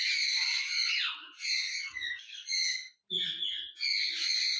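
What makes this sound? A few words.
parrot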